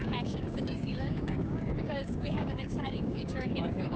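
Crowd chatter: several voices talking at once over a steady low rumble.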